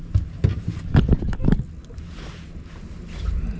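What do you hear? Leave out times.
Steady low hum of a fishing boat's motor, holding one pitch, under the rumble of the open-water boat.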